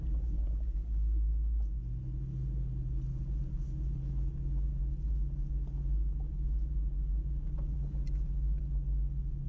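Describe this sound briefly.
Toyota Tacoma pickup truck driving slowly over a rough dirt and gravel trail.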